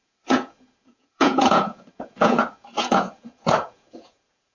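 Kitchen items being handled: about six separate sharp knocks and clatters over four seconds, the loudest a little before the middle.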